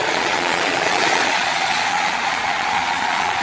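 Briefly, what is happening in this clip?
Road traffic echoing inside a concrete highway tunnel.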